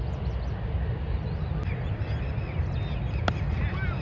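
A single sharp crack of a cricket bat striking the ball about three and a half seconds in, over a steady low rumble, with birds chirping in the second half.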